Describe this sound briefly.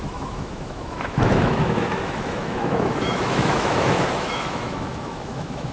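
Thunderstorm.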